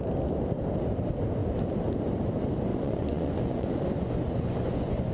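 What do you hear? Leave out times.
Steady, low rumble of in-flight airflow buffeting the microphone of a paraglider's harness-mounted camera.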